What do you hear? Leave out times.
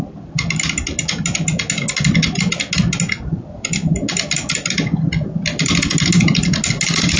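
Loose drop-in USB port piece in a Helix Lab Aaru aluminum keyboard case being wiggled, rattling in fast, faint clicks in three spells with short pauses between them. The clicking is the piece's play in its slot, only a tiny movement.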